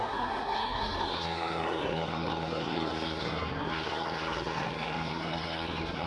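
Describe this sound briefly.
Heavy diesel trucks passing close by one after another on a hill road, engines pulling steadily.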